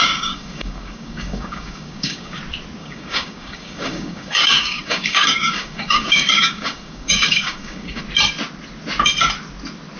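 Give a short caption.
Metal spoons, forks and a knife clinking and scraping on china plates and bowls while two people eat.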